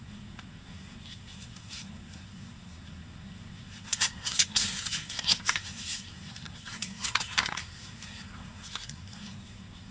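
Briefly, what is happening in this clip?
Pages and tucked tags of a handmade paper junk journal being turned and handled.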